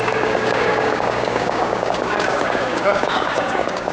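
Footsteps of several people clicking on a hard stone floor, quick and uneven, over a faint murmur of voices.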